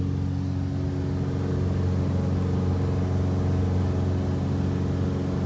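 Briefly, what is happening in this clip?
Cessna 172's piston engine and propeller running steadily at climb power, heard from inside the cabin as a constant drone.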